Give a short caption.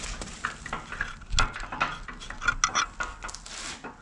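Irregular metal clinks and knocks as the old camshaft of a GM LQ4 V8 is eased out of the block by hand on a bolt-on handle.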